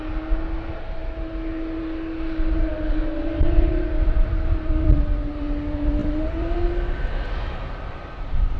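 Airliner engines humming with a steady, slightly wavering tone that fades out about six and a half seconds in. Gusting wind buffets the microphone, heaviest near the end.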